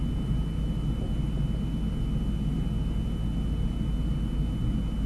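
Steady low background rumble with a faint constant high-pitched whine; no bird call or other distinct event.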